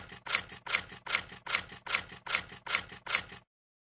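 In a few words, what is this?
typewriter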